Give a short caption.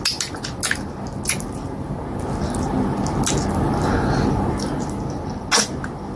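Hand-eating sounds: fufu and slimy okra soup squished and scooped with the fingers, with chewing and scattered sharp smacks and clicks, about a dozen, the loudest two late on.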